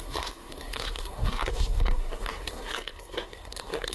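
Close-miked biting and chewing of hard, brittle white sticks: a fast, irregular run of sharp crunches and crackles, loudest about two seconds in.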